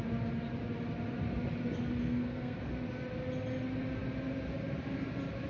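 Electric commuter train running along the track: a steady rumble under a motor whine that slowly rises in pitch as the train gathers speed.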